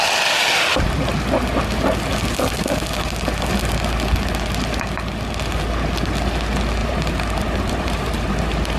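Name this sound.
frying food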